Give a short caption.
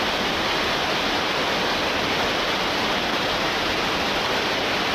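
Small waterfall cascading over rocks into a stream: a steady, even rush of falling water with no change in level.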